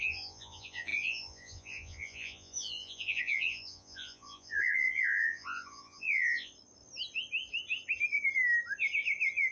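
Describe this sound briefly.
White-rumped shama singing: a long run of varied whistled phrases, short rising and falling notes and rapid trills.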